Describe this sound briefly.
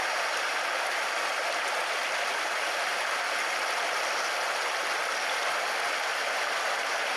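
Steady rushing of flowing water, even and unbroken.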